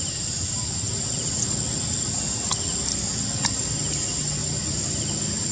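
Steady, high-pitched drone of insects in the trees, with a low background rumble and a couple of faint clicks about halfway through.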